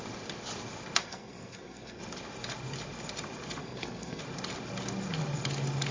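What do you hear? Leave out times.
Light ticks and taps of a hand working a tablet's plastic back cover.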